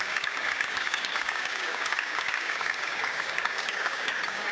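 Crowd applauding: many hands clapping at once in a dense, steady spread of claps.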